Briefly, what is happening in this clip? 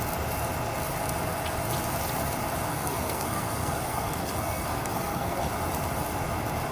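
Single-burner gas canister stove running steadily under a pan of sausages and fries, the food frying in it; a constant hiss with a few faint ticks.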